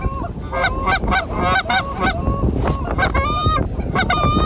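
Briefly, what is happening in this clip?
Geese honking over and over, short clucking honks one after another, over steady wind noise.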